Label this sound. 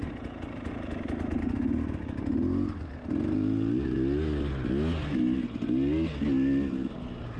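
dirt bike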